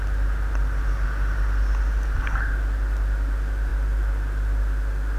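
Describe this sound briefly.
Steady background noise of the recording: a low hum with a constant hiss, unchanging throughout.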